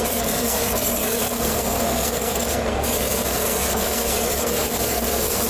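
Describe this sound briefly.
Compressed-air spray gun hissing steadily as it sprays a finish onto wood, over a steady hum. The hiss cuts off briefly a few times.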